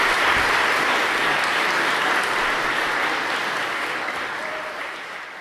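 A crowd of guests applauding, with some voices among the clapping, fading out over the last few seconds.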